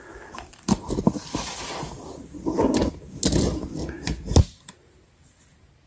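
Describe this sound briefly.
Handling noise from a camera being lowered and repositioned: irregular rustling and scraping with several clicks.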